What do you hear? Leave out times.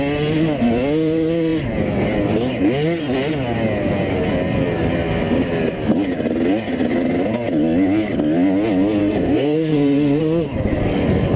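Motocross dirt bike engine ridden hard, heard from the bike itself: its pitch climbs and drops again and again as the rider accelerates, shifts and rolls off through the corners.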